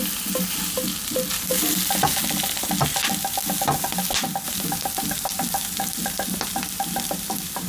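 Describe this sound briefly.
Collard greens and morels sizzling in butter in a stainless steel frying pan, stirred with a spatula that scrapes and knocks against the pan now and then.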